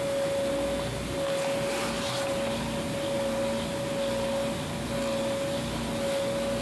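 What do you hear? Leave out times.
Small CD-ROM spindle motor spinning a stack of three CDs at full speed, giving a faint, steady, high-pitched whine.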